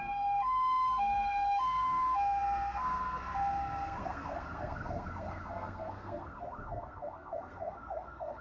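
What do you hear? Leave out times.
Fire truck's siren sounding a two-tone hi-lo pattern.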